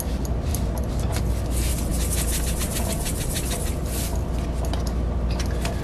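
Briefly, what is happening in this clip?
Spice shaker being shaken over a pot, the dry seasoning rattling inside it in several bursts of quick shakes.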